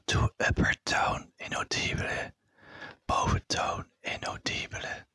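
A man whispering close to the microphone in short, unintelligible phrases, stopping about five seconds in.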